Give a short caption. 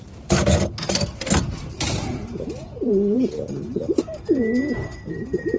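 Domestic pigeon cooing.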